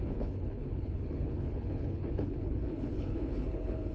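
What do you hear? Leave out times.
Tatra K2 tram running along the track: a steady heavy rumble of wheels on rail with a few sharp clicks over rail joints.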